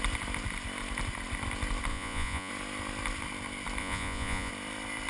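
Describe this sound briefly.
Yamaha YZ426F dirt bike's four-stroke single-cylinder engine running under load while riding. The revs rise and fall repeatedly with the throttle. It is heard from a helmet-mounted camera.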